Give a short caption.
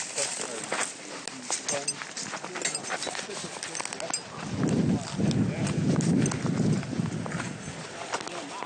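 Indistinct voices of people talking at a distance.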